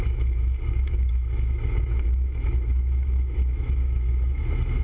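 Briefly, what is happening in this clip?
Touring motorcycle riding steadily along a town street, heard from a camera mounted on the bike: steady engine rumble mixed with wind buffeting the microphone.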